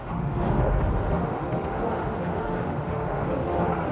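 A British Rail Class 55 Deltic diesel express locomotive and its coaches passing close at speed: a loud, steady roar of engine and wheels on rail that swells in the first half second and then holds.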